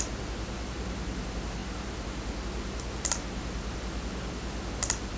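Computer mouse clicking four times, sparse and sharp, about three seconds apart at first, over a steady low electrical hum.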